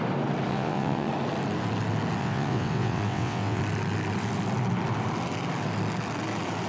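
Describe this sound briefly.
Engines of several demolition derby cars running hard together, a loud, continuous mechanical din that stays at an even level throughout.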